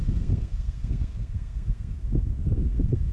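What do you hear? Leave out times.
Wind buffeting the microphone: a low, gusty rumble that drops away and returns abruptly, with a few faint knocks.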